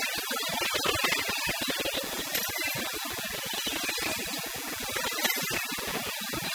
Kolhapur, Rankala lake, Infernal swing
India, Maharashtra, Kolhapur, Park, Swing, Children